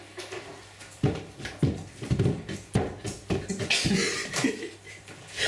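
Irregular thumps of hands and feet on carpeted stairs as someone clambers quickly up them, starting about half a second in, with some vocal noises among them.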